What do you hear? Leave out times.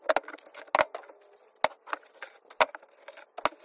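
Aluminium armour wires of a single-core armoured cable being pulled apart and peeled back by hand, the stiff strands clinking and scraping against each other in irregular sharp clicks.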